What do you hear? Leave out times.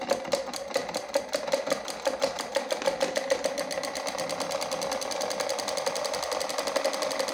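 Miniature diesel engine model built from PVC pipe, running with a mechanical ticking.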